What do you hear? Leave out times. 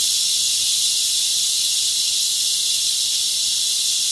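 Steam hissing steadily from an aluminium pressure cooker's valve, slowly getting a little quieter.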